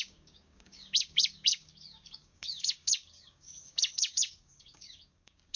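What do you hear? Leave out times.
Bar-winged prinia (ciblek) singing: phrases of rapid, high-pitched chirps repeated over and over.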